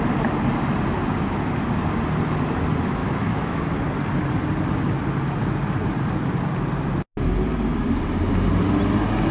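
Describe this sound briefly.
Street traffic.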